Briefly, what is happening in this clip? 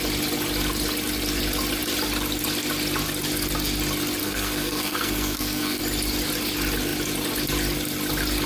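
Water trickling and pouring steadily into an indoor koi pond from its filter return, over a low steady hum.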